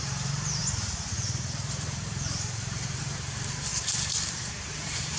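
A steady low motor rumble with fast even pulsing, with faint high chirps early on and two sharp crackles about four seconds in.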